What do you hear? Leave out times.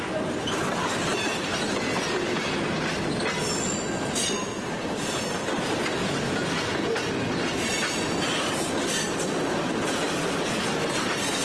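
Freight train of covered hoppers and tank cars rolling past close by: a steady loud rumble of steel wheels on rail with clickety-clack from the trucks, and a few short high-pitched squeals from the wheels.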